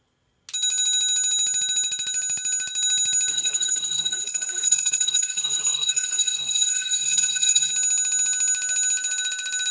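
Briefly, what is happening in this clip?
Homemade electric bell: a small DC motor, run from a power bank, rattles a salvaged bicycle bell dome, giving a loud, continuous, rapid metallic ringing just like a bicycle bell.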